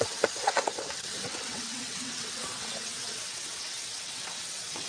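Steady sizzling hiss of food frying in oil in a pan on the stove. A few sharp clicks and knocks from the phone being handled in the first second.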